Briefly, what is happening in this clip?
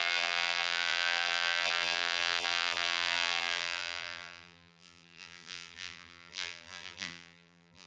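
Half-inch electric drill driving a bead roller, its motor whine speeding up and slowing down as a sheet-metal panel is rolled through the dies.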